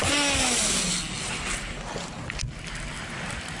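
Baitcasting reel's spool spinning out on a cast, a whir whose pitch falls over about a second as the spool slows. A single sharp click about two and a half seconds in.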